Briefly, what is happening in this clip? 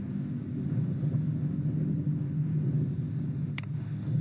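A steady low rumble.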